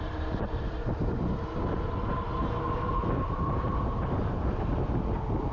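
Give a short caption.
Riding an electric bike: the hub motor whines steadily, its pitch drifting up and down with speed, over a heavy rumble of wind on the microphone and tyre noise.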